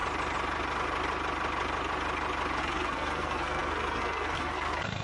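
Tractor engine running steadily at idle with a fast, even chug.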